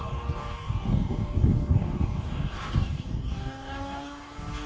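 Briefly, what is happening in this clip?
Radio-controlled model airplane flying, its motor and propeller droning and rising and falling in pitch as it manoeuvres.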